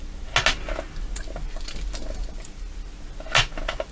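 A long clay blade chopping through strips of polymer clay, its edge striking a glass work mat in a few sharp clicks, the loudest about half a second in and again near the end, with fainter ticks between.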